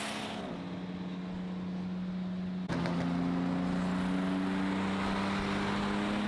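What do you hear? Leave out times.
Car engines running and pulling, in clips that jump from one to the next.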